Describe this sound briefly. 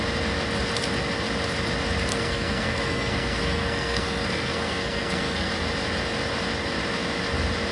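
Steady mechanical hum with a few level tones running through it, like a room appliance or fan, with a few faint clicks scattered through.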